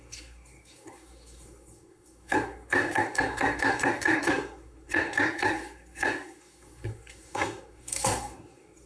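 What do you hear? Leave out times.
Kitchen knife chopping red onion on a wooden cutting board.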